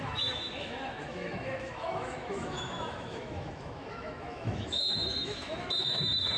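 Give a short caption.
Basketball bouncing on a hardwood gym floor, with short high squeaks and voices echoing in a large gym.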